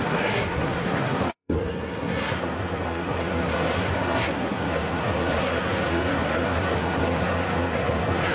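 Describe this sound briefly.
Rice mill machinery running: a steady drone with several held tones over constant noise.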